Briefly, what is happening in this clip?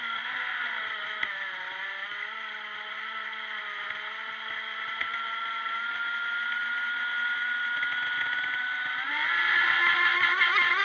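Proboat Formula Fastech RC boat's electric motor and propeller whining, heard from on board, the pitch rising and falling with the throttle.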